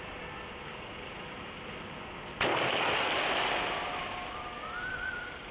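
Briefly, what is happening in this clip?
Sky shot firework going off.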